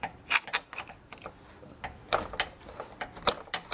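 A steel crowbar wedged between the transmission housing and a CV axle's inner joint, prying the axle out: irregular metallic clicks and knocks, a few louder strikes near the end.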